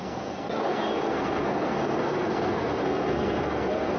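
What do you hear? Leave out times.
Two short vehicle-horn honks.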